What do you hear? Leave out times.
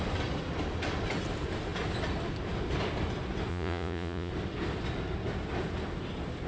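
Loaded freight cars of a sand train rolling past.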